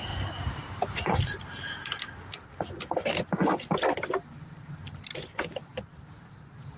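Scattered faint clicks and metallic taps of a ratchet and socket extension being worked on the solenoid valve's mounting bolts, with a cluster of them in the middle.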